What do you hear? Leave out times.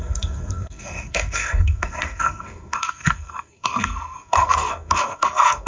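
Electric hand mixer switching on and beating a batter of egg yolks and yogurt in a glass bowl.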